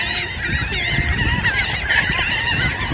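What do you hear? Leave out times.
A flock of birds calling over one another, many wavering cries overlapping without a break, with wind rumbling on the microphone.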